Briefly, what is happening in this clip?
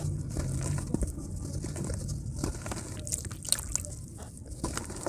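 Hands crumbling and squeezing chunks of dry mud into shallow muddy water in a plastic tub: irregular crumbly crackles, with drips and small splashes as the pieces fall in.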